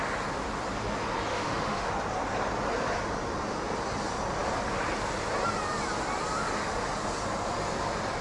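Snowboard sliding and scraping over the snow, a steady hiss with no breaks.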